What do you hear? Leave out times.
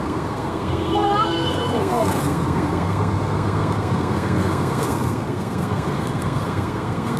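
Urban outdoor ambience.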